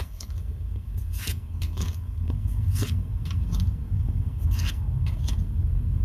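Yu-Gi-Oh trading cards handled and flipped through one by one: faint, irregular flicks and slides of card against card.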